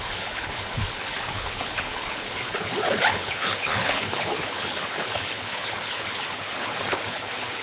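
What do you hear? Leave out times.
A steady, high-pitched insect chorus drones throughout.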